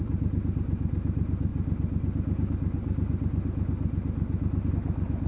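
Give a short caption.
Triumph Scrambler 1200 XC's 1200 cc parallel-twin engine idling steadily with an even low beat.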